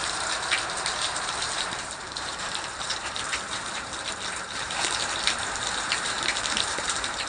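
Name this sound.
rain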